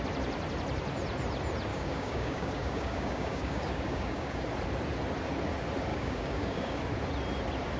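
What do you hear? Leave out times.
Shallow river rushing steadily over boulders and small cascades.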